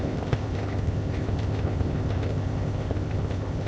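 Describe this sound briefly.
ATV engine running steadily while riding, its low note rising and dipping slightly with the throttle.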